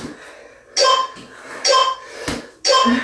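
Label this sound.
timer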